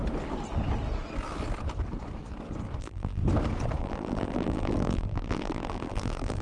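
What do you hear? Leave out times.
Mountain bike riding down a dirt trail, heard from a camera mounted on the bike. Wind buffets the microphone over tyre rumble, with frequent knocks and rattles as the bike goes over bumps.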